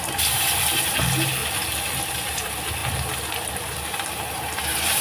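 Hot oil sizzling as battered pumpkin slices deep-fry in an iron kadhai. The steady frying hiss grows louder about half a second in and again near the end, as more slices go into the oil.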